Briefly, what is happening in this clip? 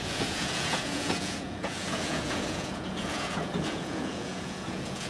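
Oil tank wagons of a freight train rolling slowly past, their wheels clacking over the rail joints with a few short squeals. The sound eases off gradually.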